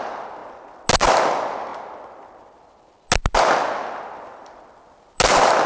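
Three pistol shots from a Glock, about two seconds apart, each followed by a long echo that fades away: slow, aimed fire to check a red dot's zero on paper.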